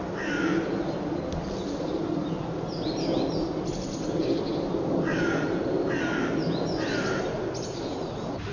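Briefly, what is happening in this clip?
Crows cawing.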